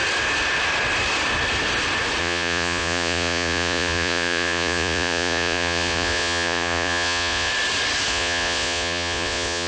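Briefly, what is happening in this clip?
Antonov An-225 Mriya's six turbofan engines running loud and steady: a broad jet rush with a high whine on top.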